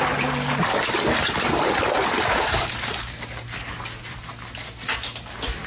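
A German Shorthaired Pointer splashing in a small plastic wading pool, water slapping and spraying hard for about three seconds. The sound then drops to a quieter stretch with a few light clicks.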